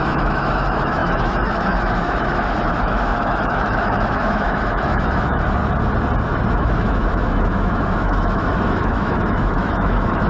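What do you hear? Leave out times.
Steady road and engine noise of a car driving at speed, heard from inside the cabin.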